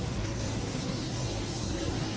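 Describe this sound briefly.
A 9 hp racing go-kart's petrol engine running hard under load.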